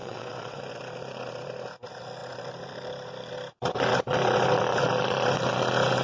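Scroll saw running steadily, its number 9 modified-geometry Pegasus blade cutting through a thick, dense cherry board. The sound cuts out briefly twice and is louder after the second break, about three and a half seconds in.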